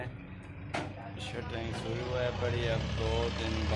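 A man talking over a low engine drone that grows louder in the second half, with one sharp knock about a second in.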